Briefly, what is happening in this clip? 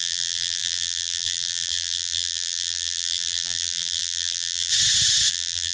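Steady, high-pitched insect chorus, unchanging in loudness, with a few faint low knocks and rustles.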